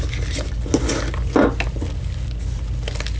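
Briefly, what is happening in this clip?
Thick, sticky homemade slime of glue, shaving cream and contact solution being stirred with a stick in a wooden bowl, giving irregular clicks and scrapes against the bowl.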